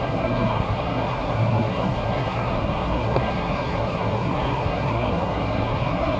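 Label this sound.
animal call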